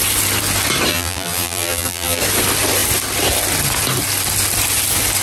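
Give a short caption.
Hot oil sizzling in a large iron wok over a wood fire, while a metal spatula repeatedly scrapes and stirs the food around the pan.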